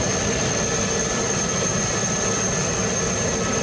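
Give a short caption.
Jet airliner engines running steadily: a dense, unchanging rumble with a low hum and a thin, high whine held on one pitch above it.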